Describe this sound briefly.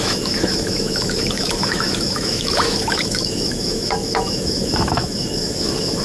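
Curry broth being stirred and ladled with a plastic ladle in a stone-coated pot: liquid sloshing and pouring, with light clicks of the ladle against the pot. A steady high insect chirring runs behind it.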